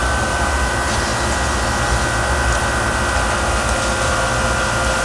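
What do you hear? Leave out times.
Lawn spray sprinklers spraying water with a steady hiss, over a constant machine hum carrying a faint high whine.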